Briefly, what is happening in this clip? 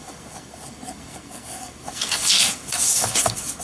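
Pencil strokes scratching on paper while a small circle is drawn freehand: a series of short, faint strokes.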